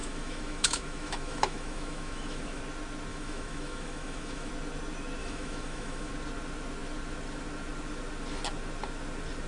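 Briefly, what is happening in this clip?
Computer keyboard typing.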